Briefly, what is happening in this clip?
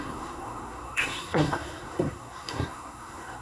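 Mouth sounds of someone eating boiled corn on the cob: quiet chewing.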